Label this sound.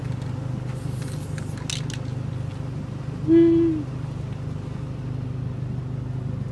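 spray paint can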